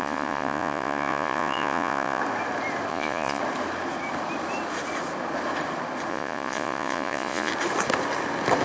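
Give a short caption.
Steady running noise of a moving vehicle.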